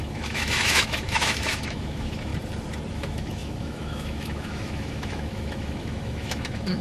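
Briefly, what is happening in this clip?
Close-up eating sounds of a sandwich being bitten and chewed.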